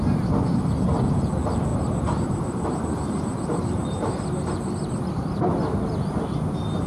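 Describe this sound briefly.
Outdoor ambience on a cricket field between deliveries: faint distant voices over a steady background.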